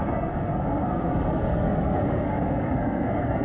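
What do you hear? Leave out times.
Two rear-mounted Pratt & Whitney JT8D low-bypass turbofans of a McDonnell Douglas MD-81 at takeoff power as the jet climbs away, heard from behind. The engine noise is a loud, steady deep rumble.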